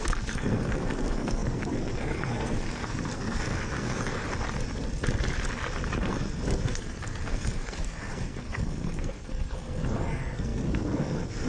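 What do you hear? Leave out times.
Mountain bike riding fast down a loose gravel and small-stone trail: tyres crunching over the gravel and the bike rattling over a steady stream of small bumps, under a loud, constant rush of wind and rolling noise.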